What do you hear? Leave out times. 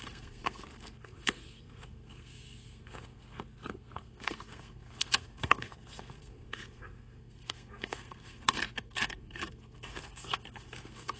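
Homemade paper-covered fidget cube being handled and fiddled with: irregular clicks, scratches and paper rustling.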